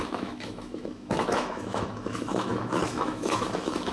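A sealed 15-litre roll-top dry bag rustling and crinkling in irregular crackles as it is handled and squeezed. The crackles grow denser and louder after about a second. The rolled, buckled top holds the air inside, with no hiss of air escaping.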